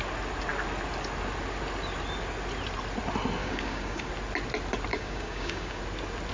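Steady outdoor background hiss with scattered faint ticks, and a quick run of four sharp clicks a little past the middle.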